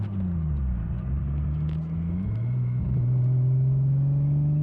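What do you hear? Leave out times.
Car engine heard from inside the cabin, pulling through the gears.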